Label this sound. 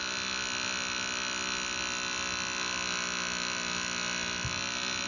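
steam engine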